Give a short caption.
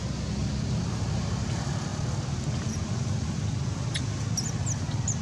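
Steady outdoor background noise with a strong low rumble.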